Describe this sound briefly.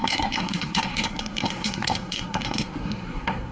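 Wooden chopstick stirring ice in a glass jar of cocktail.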